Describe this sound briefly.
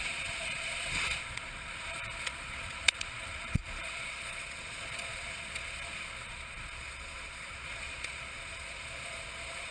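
Steady wind rushing over the jumper's camera microphone during a parachute descent under canopy, with a few sharp clicks scattered through it.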